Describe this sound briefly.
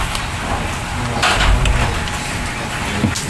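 Scattered clicks and knocks of hands at work on wires and an analog multimeter, including its rotary selector switch being turned, over a steady low background hum.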